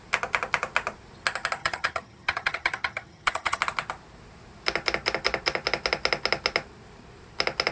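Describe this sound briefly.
Typing on an EPOMAKER DynaTab 75 mechanical keyboard fitted with Wisteria switches: short runs of rapid keystrokes separated by brief pauses.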